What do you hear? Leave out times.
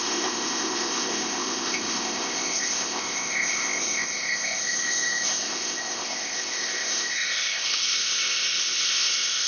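Large floor-standing bandsaw running steadily and cutting through wooden boards.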